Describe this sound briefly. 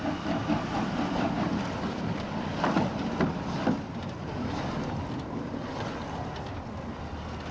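Porter narrow-gauge steam locomotive running slowly along the track, its exhaust chuffing in a steady rhythm.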